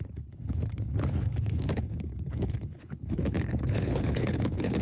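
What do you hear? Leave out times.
Kick scooter wheels rolling over pavement.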